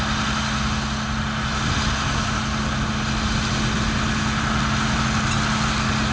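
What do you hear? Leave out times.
A John Deere tractor's diesel engine pulling a plough through stubble, a steady low drone.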